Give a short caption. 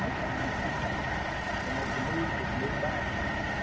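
Light aircraft engines running at an airfield, a steady hum with a steady high tone, with faint voices in the background.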